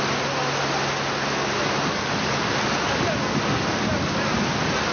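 Heavy tropical rain pouring steadily onto a wet tarmac apron, a dense, even hiss. A low steady hum underneath fades out about two seconds in.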